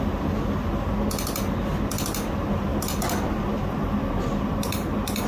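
Sharp plastic clicking in five quick groups of two to four clicks each, with a steady low hum underneath.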